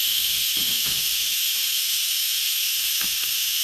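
Steam hissing steadily out of an Instant Pot Smart WiFi pressure cooker's steam-release valve during a quick release, letting the pressure down after a water test. A few faint ticks sound under the hiss.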